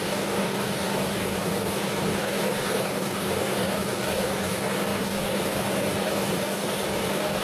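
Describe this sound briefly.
An engine running steadily at an even pitch, a constant drone that does not change.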